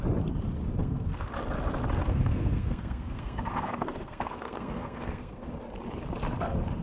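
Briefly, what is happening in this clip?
Wind buffeting the microphone over the steady rolling noise of mountain-bike tyres on a dirt trail, with scattered knocks and rattles from the bike over bumps.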